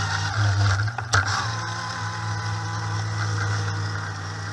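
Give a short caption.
Mercury 75 hp four-stroke outboard driving a RIB at speed, under loud wind and water noise.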